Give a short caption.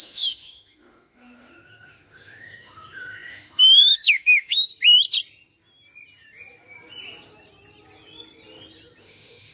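Oriental magpie-robin singing in loud bursts of rapid, varied whistles and sharp notes.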